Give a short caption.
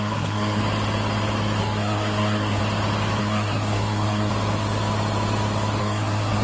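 Cessna 182's piston engine and propeller droning steadily in cruise, heard inside the cabin, with a constant low hum and airflow noise and no change in pitch.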